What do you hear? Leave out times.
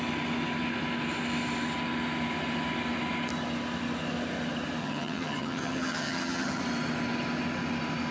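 MPI MP36PH-3C diesel-electric locomotive of a commuter train running as the train moves slowly away.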